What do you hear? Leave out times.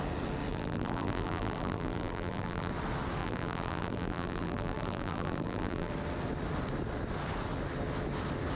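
Beta 300 RR two-stroke enduro engine running steadily at high speed, with wind buffeting the camera microphone.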